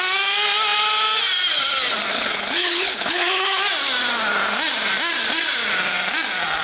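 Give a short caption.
A nitro R/C car's small glow-fuel engine revving up and dropping back again and again as it laps the track. Its pitch climbs and falls with each burst of throttle.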